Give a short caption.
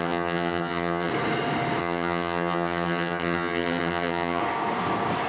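NJ Transit Comet passenger coaches and their cab car rolling past at close range.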